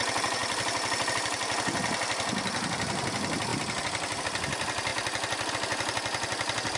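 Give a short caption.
Yamaha SR125's single-cylinder four-stroke engine idling steadily.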